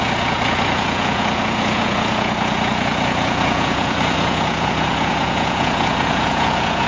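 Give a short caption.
Peterbilt truck's diesel engine idling steadily.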